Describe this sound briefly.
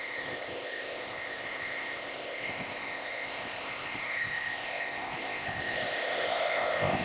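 Airbus A320's IAE V2500 turbofan engines at low taxiing power as the jet rolls past: a steady high whine over a rumble.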